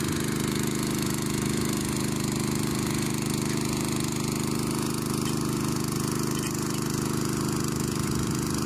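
Portable engine-driven water pump running steadily at a constant speed, loud and even, while it pumps water through hoses to fill a water bag.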